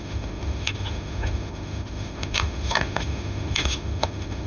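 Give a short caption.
Vinyl wrap film being stretched and pressed by hand onto a tennis racket frame: scattered sharp clicks and a few brief crinkles, about a dozen at irregular intervals.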